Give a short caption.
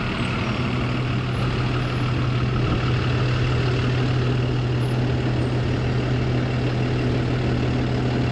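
A machine running steadily.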